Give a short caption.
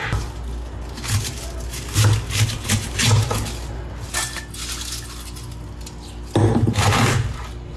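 Knife cutting cabbage on a wooden cutting board: sharp knocks of the blade on the board in irregular clusters, with short pauses between them.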